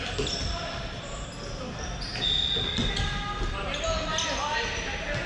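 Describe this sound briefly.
Futsal match play on a wooden court: the ball being kicked and bouncing off the floor in short knocks, with players calling out. It all echoes through a large sports hall.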